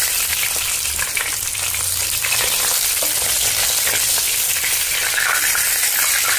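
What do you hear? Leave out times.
Whole bata fish shallow-frying in hot vegetable oil in a pan: a steady sizzle with spitting crackles, and a few light clicks of a spatula as the fried fish are lifted out.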